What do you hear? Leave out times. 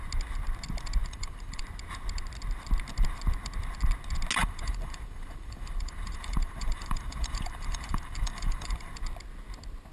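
Handling noise of a camera harnessed on a moving dog's back: irregular low thuds and rubbing as she trots.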